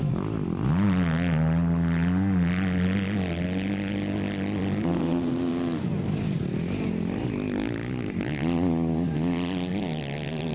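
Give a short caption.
Several motocross bike engines revving hard and easing off in turn, their pitch rising and falling over and over as the riders accelerate through the corners.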